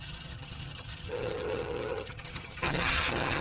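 Car horn blaring for about a second, two steady tones together, over the car's low road rumble. About two and a half seconds in comes a loud rough crash as the car skids off the snowy road into a snowbank.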